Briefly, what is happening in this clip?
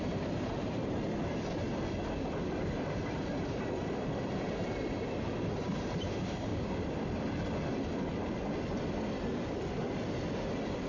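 An empty coal train's steel-wheeled coal cars rolling steadily past, with a loud, continuous rumble and clatter of wheels on the rails.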